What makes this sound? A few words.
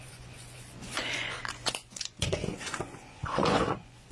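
paper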